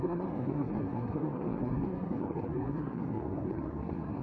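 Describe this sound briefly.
Nissan Micra K12 heard from inside its cabin, the engine revs rising through the gears.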